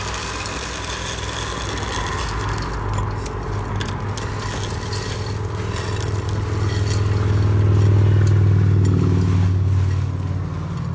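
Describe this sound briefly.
Fried gram-flour boondi tipped into a pot of sugar syrup and mixed with a wooden spoon: a steady rustling scrape.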